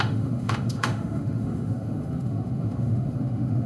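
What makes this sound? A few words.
machine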